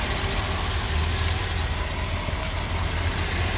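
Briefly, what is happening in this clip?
A car engine idling with a steady low rumble.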